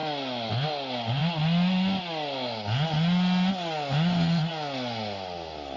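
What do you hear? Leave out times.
Orange petrol chainsaw cutting through green branches.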